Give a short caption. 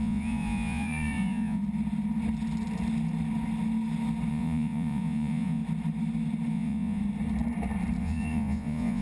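Rigid inflatable speedboat running at high speed: a steady, loud engine drone with rushing water and spray from the hull cutting through the sea.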